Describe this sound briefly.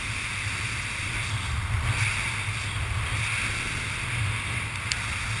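Steady wind rushing over a helmet-mounted GoPro's microphone during a parachute descent under an open canopy.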